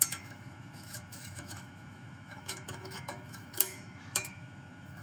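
Small metallic clicks and ticks of snap ring pliers and a steel snap ring being worked into its groove on a CVT secondary clutch's helix: one sharp click just after the start, scattered lighter ticks, and two more clicks later on.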